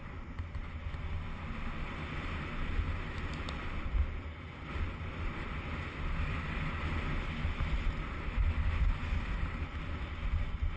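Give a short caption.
Wind rushing over the camera's microphone as a mountain bike descends a dirt trail at speed.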